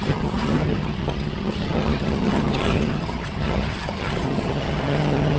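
A car driving on a wet mountain road: wind rushing over the microphone over the low rumble of tyres and engine. About halfway through, a steady engine hum comes up under the wind.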